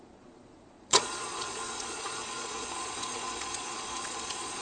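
Electric stand mixer switched on about a second in, its motor then running steadily with a constant whine as the flat beater blends butter, eggs and sugar in the bowl.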